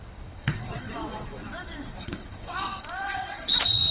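A football kicked hard, one sharp thump about a second in, then players shouting, and a referee's whistle blast near the end, the loudest sound.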